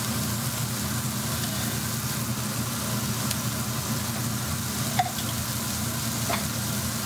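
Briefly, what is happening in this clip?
Beef patties and shrimp sizzling on a hot flat-top griddle over a steady low hum.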